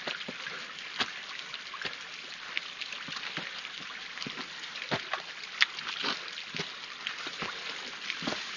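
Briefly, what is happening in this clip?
Boots and hands scuffing and tapping on a bare rock slab as hikers scramble up it, in irregular steps over a steady faint hiss.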